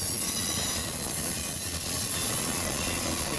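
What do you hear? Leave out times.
Empty intermodal well cars of a freight train rolling past, a loud steady rumble of steel wheels on rail.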